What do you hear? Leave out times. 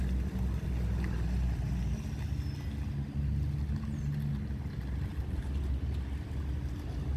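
A low, uneven rumble of wind buffeting the phone's microphone, over the steady splashing of a plaza fountain's water jets and the hum of city traffic.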